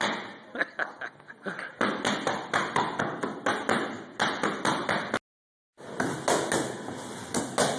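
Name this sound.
focus mitts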